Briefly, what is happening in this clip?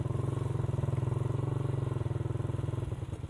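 Motorcycle engine running while riding, its note rising and falling a few times.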